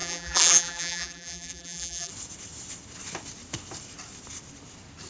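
Hands handling a crocheted piece: one sharp click about half a second in, then faint rustling and a couple of light ticks.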